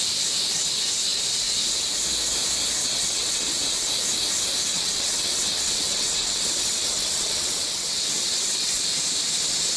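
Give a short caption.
A steady, high-pitched chorus of forest insects buzzing.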